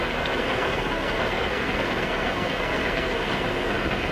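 Dahlih DL-V1600 milling machine's power cross feed running, a steady mechanical hum from the feed drive as the table travels.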